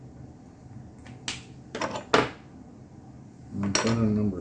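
Small plastic model-kit parts being handled and set down, with three sharp clicks in the middle.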